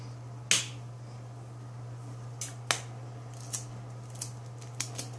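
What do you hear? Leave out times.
Shell of a hard-boiled egg being peeled by hand.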